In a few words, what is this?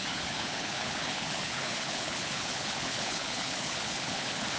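waterfall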